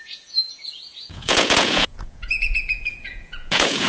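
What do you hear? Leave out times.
AR-15-type rifle fired rapidly through a Gat Crank trigger crank.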